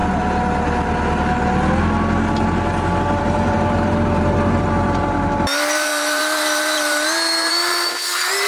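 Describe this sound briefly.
Tractor's diesel engine running as it drives, a deep steady throb.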